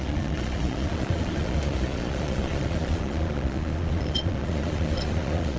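Steady low engine-like rumble, with two light metallic clinks a little past the middle as engine parts are handled.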